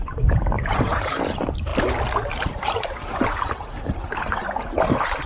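Paddle strokes splashing in river water beside an inflatable boat, with irregular short splashes and light knocks over the steady rush of the current.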